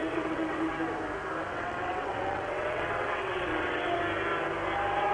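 Engines of 500cc Grand Prix racing motorcycles running at high revs through a corner. The engine note rises and falls in pitch as the riders work the throttle.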